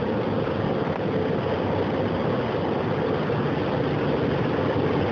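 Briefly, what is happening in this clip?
Steady rushing noise with a low hum running under it.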